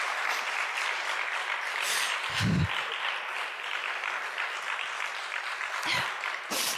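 Audience applauding steadily, with a short low thump about two and a half seconds in.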